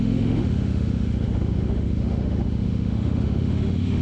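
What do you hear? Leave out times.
Harley-Davidson Road King's V-twin engine running loud and steady under way, heard from the rider's seat, its pitch shifting a couple of times with speed.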